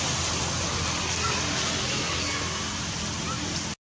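Steady outdoor background noise, an even hiss with no clear calls in it, which cuts out abruptly near the end.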